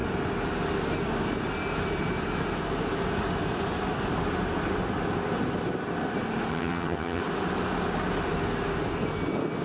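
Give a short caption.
Large crawler excavator's diesel engine and hydraulics working under load while digging and loading, a dense steady rumble whose pitch shifts as the machine works.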